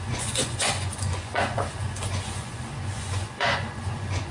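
Oranges being cut in half with a knife on a cutting board: four sharp knocks of the blade on the board, unevenly spaced, with the last one loudest, over a low steady hum.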